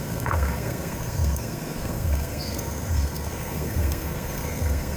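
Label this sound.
campfire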